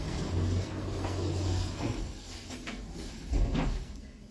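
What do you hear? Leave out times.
Mitsubishi hydraulic elevator.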